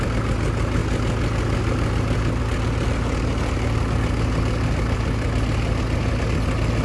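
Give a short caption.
Diesel tractor engines running hard under load as a loaded sand trolley is pulled through deep sand.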